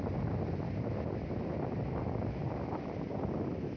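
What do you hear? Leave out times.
Wind buffeting the microphone as a loud, steady low rumble, over the wash of surf breaking on a sandy beach.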